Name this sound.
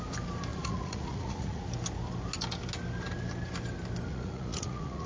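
siren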